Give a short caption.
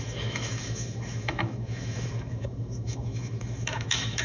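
Tikka T3X bolt-action rifle's bolt being worked as a 22-250 cartridge is loaded.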